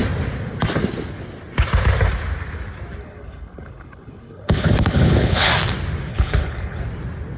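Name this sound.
fireworks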